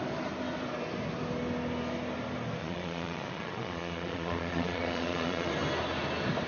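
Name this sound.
excavator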